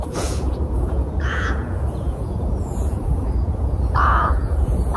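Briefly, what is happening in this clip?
Crows cawing.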